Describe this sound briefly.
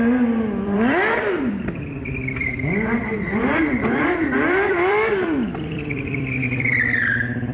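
Stunt motorcycle's engine revving and dropping back over and over as the rider works the throttle through tricks.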